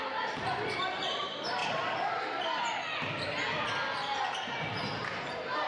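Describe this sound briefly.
Basketball being dribbled on a hardwood court during live play, with players' shouts and voices echoing around a large gym.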